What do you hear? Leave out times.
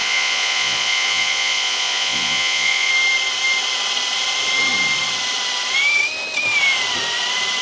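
18V cordless drill in its high-speed gear, driving a wood auger bit through a thick wooden block.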